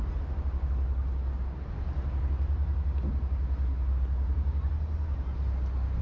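Outdoor city ambience dominated by a steady low rumble.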